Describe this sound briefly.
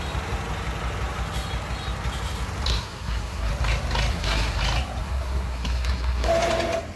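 Massey Ferguson 185 tractor's four-cylinder diesel engine running under the load of a heavy trailer, its level swelling and easing.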